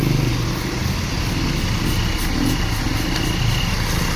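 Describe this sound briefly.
Motorcycle engine running steadily, mixed with road and traffic noise from a tour bus close ahead.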